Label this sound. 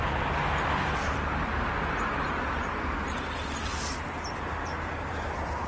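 traffic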